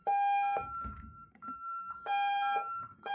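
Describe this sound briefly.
Honeywell Vista 20P alarm system sounding a fire alarm, tripped by a garage pull station.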